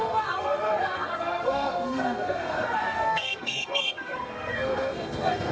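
A crowd of many people talking and calling out at once in the open street, with three short high-pitched toots a little under three and a half seconds in.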